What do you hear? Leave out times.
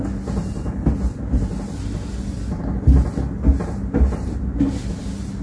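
A cloth rubbing and scrubbing over a stainless steel sink, with a few sharp knocks.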